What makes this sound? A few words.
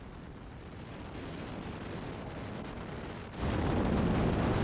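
motorcycle wind noise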